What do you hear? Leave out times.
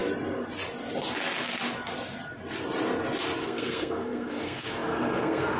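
Plastic bubble wrap crinkling and packing tape being peeled and torn off a cardboard box, in several sharp crackling bursts with rustling between.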